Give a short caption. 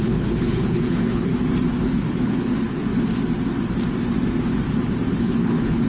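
Propane burner running steadily under a cast iron disco wok, a low, even rush of flame, with a few faint clicks.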